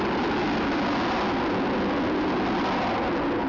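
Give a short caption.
Avro Vulcan delta-wing bomber in a low display pass, its four Olympus turbojets loud and steady overhead.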